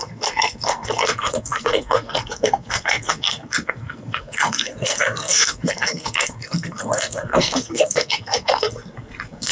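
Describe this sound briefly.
Close-miked chewing of curry and rice eaten by hand: wet mouth and lip smacks mixed with quick crisp clicks. There are a couple of brief pauses between mouthfuls.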